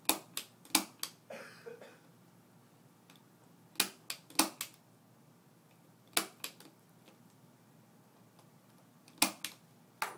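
A 110-style punch-down tool snapping as it seats twisted-pair wires into the IDC terminals of a Cat 5e keystone jack. There are about a dozen sharp clicks in four groups, with pauses of a second or more between them.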